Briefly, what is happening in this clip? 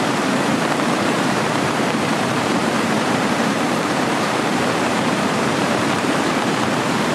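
Heavy rain mixed with the steady rush of a flooded river.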